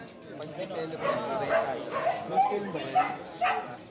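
Indistinct voices of several people talking at a distance, in short overlapping bursts.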